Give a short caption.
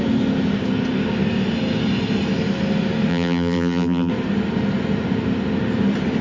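Volvo excavator's diesel engine and hydraulics running steadily, heard from inside the cab while the grapple works brush. Its pitch shifts slightly now and then as the hydraulics take load, with a few faint clicks.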